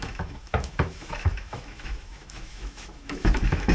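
A paper towel wiping out the inside of a plastic water bucket: scattered short rubs and scrapes, with louder knocks near the end.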